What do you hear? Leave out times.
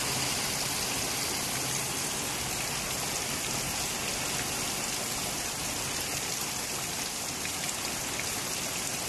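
Heavy rain pouring onto a concrete rooftop and ledges: a dense, steady hiss of falling rain.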